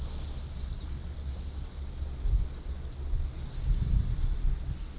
Standing on the embankment, Small village, Sound of the waves
13 October